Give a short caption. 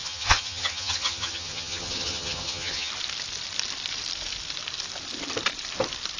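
Fish pieces sizzling in hot oil on a large metal tawa, with a metal spatula scraping and clicking against the pan as pieces are lifted out.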